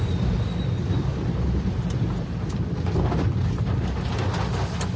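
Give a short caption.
Low steady rumble of a car driving through heavy rain on a wet road, heard from inside the cabin with rain on the windscreen.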